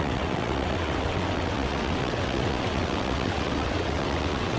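Steady, loud rush of fast river water churning white over shallow rapids.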